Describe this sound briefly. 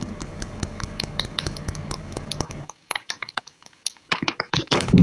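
Hand-made rain sound over a video call: fingernails clicking together and hands tapping and patting, a dense patter of quick clicks.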